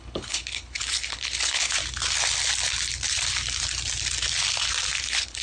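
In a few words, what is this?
plastic bag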